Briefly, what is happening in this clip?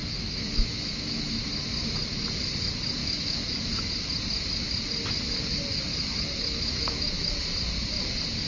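A steady, high-pitched insect chorus.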